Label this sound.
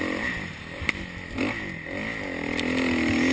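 dirt bike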